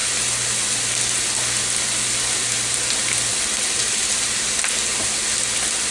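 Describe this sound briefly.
Steady hiss with a low hum, and a few faint ticks of a chef's knife touching a plastic cutting board as it slices pork tenderloin open.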